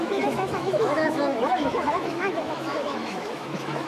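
Chatter of passers-by in a crowded street, several voices talking at once, loudest in the middle.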